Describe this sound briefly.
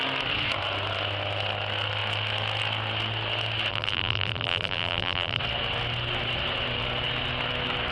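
Diesel semi-truck engines running hard in a drag race.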